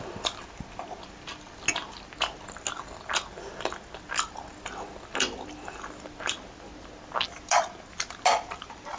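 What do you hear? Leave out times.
Close-miked chewing of black bean noodles: wet mouth sounds with many scattered sharp clicks and smacks.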